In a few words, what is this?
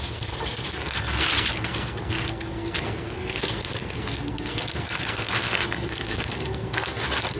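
aluminium foil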